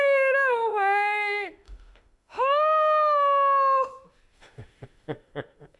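A woman singing unaccompanied with two long held notes. The first, on the word 'away', wavers and slides down over about two seconds. The second is held steady for about a second and a half, and laughter follows.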